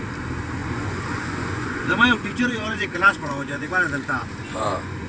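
Car engine and road noise heard from inside the cabin while driving, a steady rumble. A person's voice talks over it in the second half.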